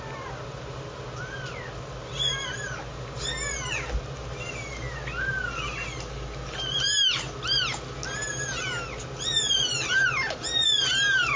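Very young kittens mewing: short, high cries that rise and fall in pitch. They are sparse at first, then come in quick succession and louder from about one and a half seconds in. A single sharp click sounds near the end.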